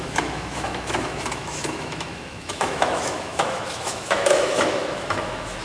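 Plastic headlight and handlebar cover of a Honda scooter being lifted off and handled: a series of plastic clicks and knocks, the loudest about four and a half seconds in.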